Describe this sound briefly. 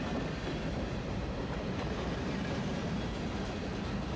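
Freight cars of a long mixed freight train rolling past close by: a steady rumble and clatter of steel wheels on the rails.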